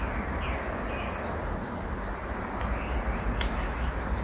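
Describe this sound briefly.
Small birds chirping over a steady low outdoor background, many short high chirps in quick succession.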